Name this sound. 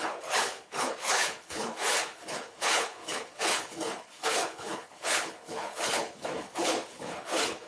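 hand plane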